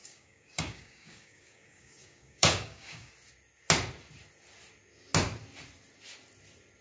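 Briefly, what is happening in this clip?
Soft pita-bread dough slapped down onto a kitchen countertop while being kneaded by hand.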